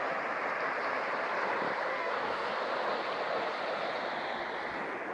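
Steady rushing of river rapids, a little fainter near the end.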